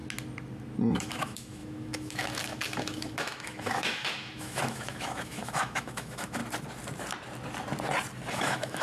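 Unpacking noises as a hand works in a small cardboard box: a plastic parts bag, a paper-wrapped dome camera and the box flaps rustling, with many irregular clicks and taps. A short hum from a voice comes about a second in.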